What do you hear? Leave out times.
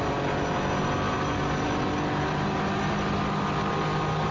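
BMW E46 325ti Compact's 2.5-litre straight-six engine under load, heard from inside the cabin, its pitch rising slowly as the car accelerates.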